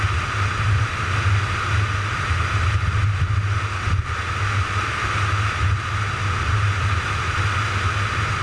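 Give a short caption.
McLaren 570GT cruising at highway speed, heard onboard: a steady low engine drone under a broad hiss of tyre and wind noise.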